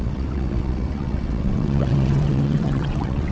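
Wind rumbling on the microphone outdoors, with a low steady hum joining about one and a half seconds in.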